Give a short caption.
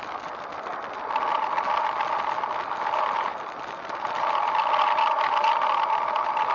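A vehicle moving along a paved path, giving a steady mid-pitched hum with continuous rattling.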